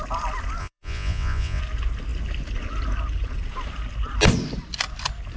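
Snow geese calling faintly early on, then a single loud shotgun blast about four seconds in, followed quickly by two fainter, sharp cracks.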